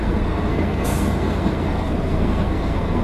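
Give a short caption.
Setra S 415 NF city bus's diesel engine running steadily at an even pitch.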